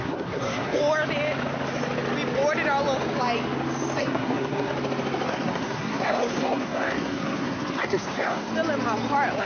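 A woman talking over a steady low mechanical hum.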